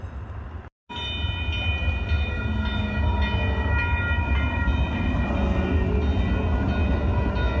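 Sacramento RT light rail train passing close by: a steady low rumble with a whine of several high tones over it. The sound drops out for a moment about a second in, then the train runs by steadily.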